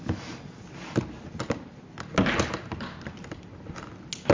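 Scattered clicks, taps and a short scrape as tow poles are unhooked from a plastic sled and handled, with a sharp click and a knock near the end.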